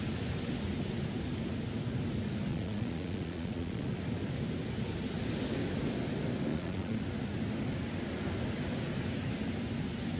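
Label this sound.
ocean surf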